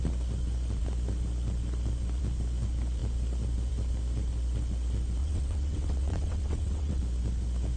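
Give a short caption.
Steady low electrical hum with faint hiss and a few faint clicks. This is the noise floor of a silent film transfer, with no sound from the game itself.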